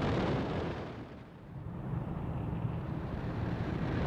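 Falcon 9 launch rumble from its first-stage Merlin engines fading away over the first second or so to near silence, followed by a faint low rumble.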